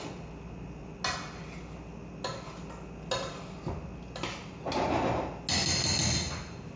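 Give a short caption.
Spoon and utensils knocking and scraping against a stewpot and small bowls while tomato paste is added and stirred into a beef stew.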